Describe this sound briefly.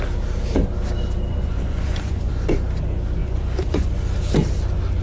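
Upholstered seat backrests on a yacht's flybridge being lifted up, giving about five separate knocks and clicks.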